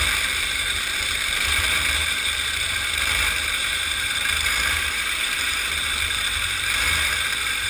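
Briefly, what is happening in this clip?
Kid kart's small engine running at racing speed, heard onboard, its pitch and loudness rising and falling a little through the corners, over a heavy low rumble of wind and vibration on the camera.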